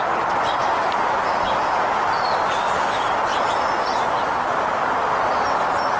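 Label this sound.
bird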